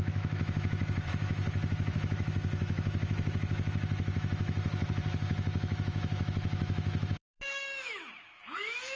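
Sym VF3i scooter's single-cylinder engine idling with a steady, fast, even beat. After a sudden cut near the end, a small electric motor whines up and then back down twice: a toy RC jet's motor being throttled.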